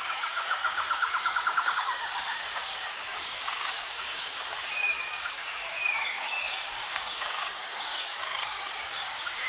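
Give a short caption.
Outdoor nature ambience: a steady high insect drone, like crickets, with songbirds breaking in a few times with short bursts of rapid trilling.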